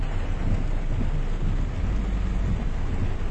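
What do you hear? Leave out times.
Heavy rain drumming on a moving car, heard from inside the cabin, over the low rumble of the car driving on a wet, flooding road.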